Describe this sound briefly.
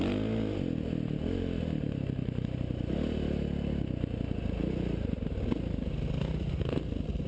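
KTM 530 XC-W dirt bike's single-cylinder four-stroke engine revving up and falling back again and again while riding a rocky trail, with the clatter and knocks of the bike over rough ground.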